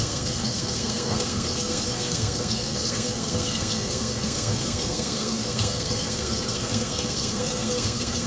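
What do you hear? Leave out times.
Bathroom sink tap running in a steady stream, with a faint steady hum underneath and a few brief louder splashes.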